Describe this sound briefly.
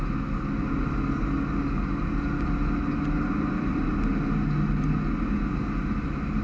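Mazda MX-5 race car's four-cylinder engine heard from inside the cockpit at racing speed on a wet track, its note climbing and dropping in steps as the revs rise and the gears change, over a steady hiss.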